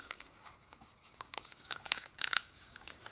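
Origami paper rustling and crinkling under the fingers as the folded paper carrot, with its green leaf piece tucked into the flaps, is handled, with a few sharper crackles a little past halfway.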